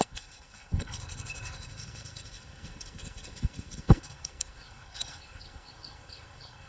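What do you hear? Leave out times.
Knife blade cutting and scraping a green bamboo stem.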